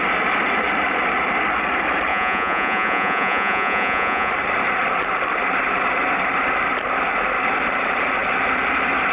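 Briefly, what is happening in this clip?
Steady, loud rush of wind and road noise on a moving camera's microphone during a downhill ride at about 35 to 45 km/h, unchanging throughout.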